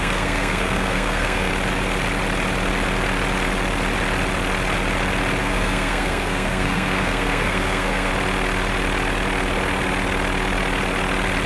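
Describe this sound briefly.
MD 530F Cayuse Warrior light helicopter in flight: a steady engine and rotor drone with several held tones. The sound changes slightly a couple of times.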